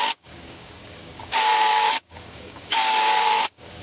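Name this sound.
router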